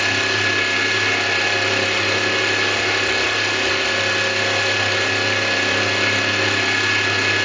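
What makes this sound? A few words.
milling machine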